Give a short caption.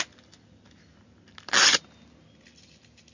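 A small cardboard box being torn open.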